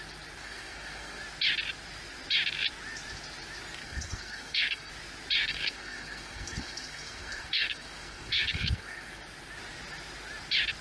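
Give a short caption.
Grey partridges calling: short calls in pairs.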